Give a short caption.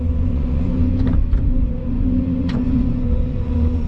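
Volvo EC220 excavator's diesel engine running steadily, a constant low rumble with a held hum-like tone, with scattered sharp clicks over it.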